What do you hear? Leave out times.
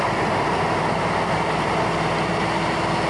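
New Holland TF46 combine harvester working at harvest in maize.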